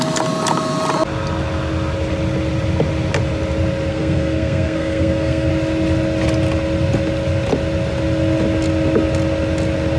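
A steady mechanical hum with two held tones over a low rumble, changing abruptly about one and a half seconds in, with a few light clicks of a hand tool working on metal parts.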